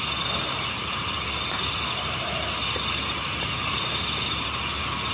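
Steady chorus of night insects, crickets or similar, a continuous high-pitched shrill made of several unbroken tones over a low hiss. A faint single tick about one and a half seconds in.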